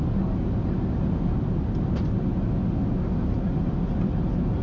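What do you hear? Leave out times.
Steady in-flight cabin noise inside a Boeing 747-400 airliner: a constant low rumble of airflow and engines. Faint, indistinct voices are heard now and then.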